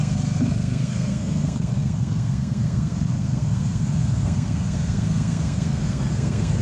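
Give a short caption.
Steady low rumble of a running motor vehicle engine.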